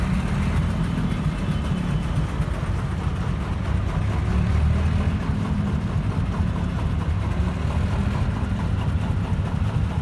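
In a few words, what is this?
tractor engine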